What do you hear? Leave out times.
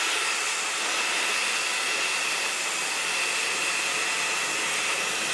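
Handheld hair dryer blowing steadily, a loud rush of air with a faint high whine, as it dries wet hair through a vent brush.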